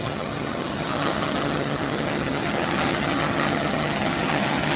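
Ocean surf washing onto a sandy beach, a steady rushing noise with no distinct breaks, mixed with some wind on the microphone.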